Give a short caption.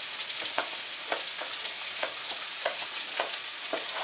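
Sliced vegetables sizzling in hot oil in a frying pan, stir-fried with a wooden spatula that knocks and scrapes against the pan again and again.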